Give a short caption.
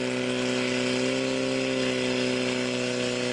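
Portable fire pump's engine running low.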